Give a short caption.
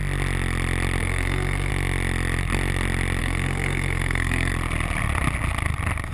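DLE 30cc single-cylinder two-stroke gas engine of an RC Beaver, heard from on board, running loud on a landing approach.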